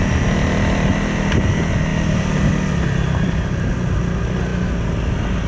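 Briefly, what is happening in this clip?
Adventure motorcycle's engine running as the bike rides a rough dirt track, with wind on the helmet-mounted microphone.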